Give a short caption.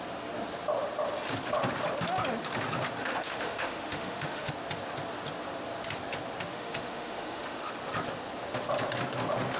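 Kitchen shears snipping into live spiny lobster shells, with irregular sharp clicks and the clatter of shells knocking on a stainless steel sink, over a faint steady hum.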